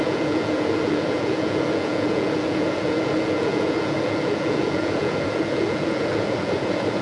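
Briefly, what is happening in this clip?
Jet airliner cabin noise on descent.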